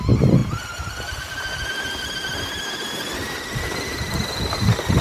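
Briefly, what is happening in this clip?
Electric drive of an Axial SCX10 RC crawler whining, the pitch rising slowly as it tows a loaded sled over snow.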